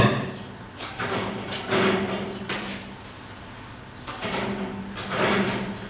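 Butcher's twine being pulled through pork skin as a porchetta is sewn shut: a series of drawn-out swishes, about one a second, the first opening with a sharp knock. A steady low hum runs underneath.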